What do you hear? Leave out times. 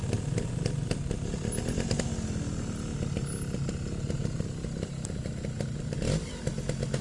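Trials motorcycle engines idling.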